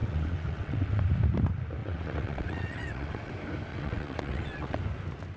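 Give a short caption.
Rushing wind on the microphone over the road noise of a car driving at speed, a steady loud roar with a heavy low rumble.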